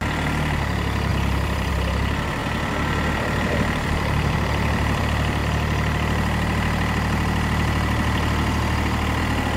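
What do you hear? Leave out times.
Compact tractor's diesel engine idling steadily.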